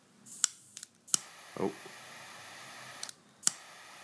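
Jet torch lighter being lit: sharp clicks of the piezo igniter, each followed by the hiss of the jet flame, a brief one first and then a steady hiss of about two seconds that cuts off, and one more click near the end.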